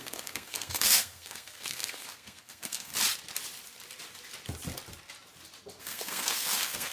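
Christmas wrapping paper being torn and crumpled off a gift box by hand: rustling and ripping in rushes, the loudest a sharp rip about half a second in, another about two and a half seconds in, and a longer crinkling stretch near the end.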